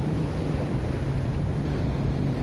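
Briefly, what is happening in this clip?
Strong sea wind buffeting the microphone in a steady low rumble, over the continuous wash of breaking surf.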